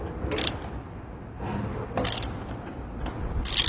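Ratchet wrench clicking in short bursts as it turns out an injector hold-down bolt: three strokes, the last and longest near the end.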